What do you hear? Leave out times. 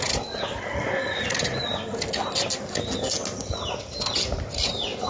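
Kitchen knife peeling a root vegetable by hand.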